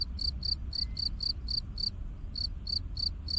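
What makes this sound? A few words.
cricket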